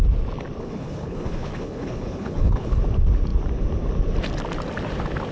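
Wind rumbling on the microphone in gusts, strongest at the start and again about two and a half seconds in. Underneath is a pot of oat risotto simmering on a gas-fired Trangia camping stove.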